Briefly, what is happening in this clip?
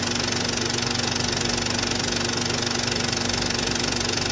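Cine film projector running: a steady mechanical whirr and clatter over a constant hum that never changes.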